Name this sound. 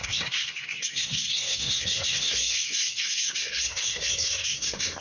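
budgie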